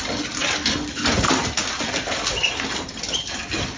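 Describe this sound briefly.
Caged canaries and other small finches moving about, heard faintly: scattered light clicks and scratching as they hop and peck.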